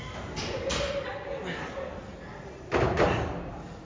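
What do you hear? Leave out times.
Free weights being handled on a gym floor.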